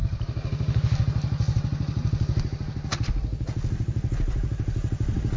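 Small motorcycle engine idling close by, a steady rapid putter. A short click about three seconds in.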